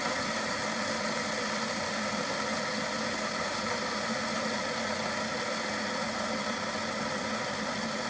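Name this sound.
electric kettle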